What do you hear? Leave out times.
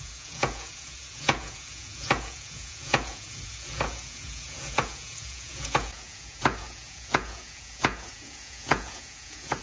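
Sliced onions sizzling in oil in a frying pan, stirred and scraped with a wooden spatula, with the frying hiss running underneath.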